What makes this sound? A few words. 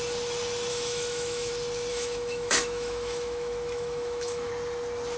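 pottery wheel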